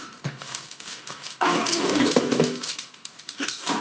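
Pomeranian dogs growling and yipping in rough play, with a longer growl about one and a half seconds in and short yips near the end, over many small clicks and knocks.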